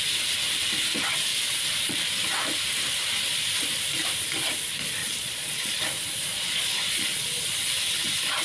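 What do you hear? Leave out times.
Intestines and green chilies stir-frying in sweet soy sauce, sizzling steadily in the pan, with scattered sharp clicks and scrapes from stirring.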